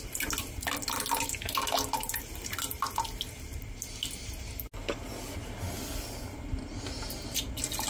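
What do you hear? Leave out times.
Canned diced tomatoes plopping and splashing into a stainless steel stockpot, stirred with a wooden spoon in a run of short wet splashes and clicks.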